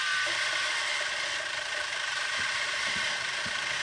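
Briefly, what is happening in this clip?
Battery-powered pole saw, an EGO string-trimmer motor driving a Ryobi pole-saw head, running loud in four long bursts with short pauses between.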